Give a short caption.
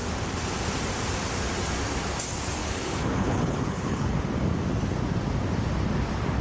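Air ambulance helicopter running on the ground with a steady hissing whine.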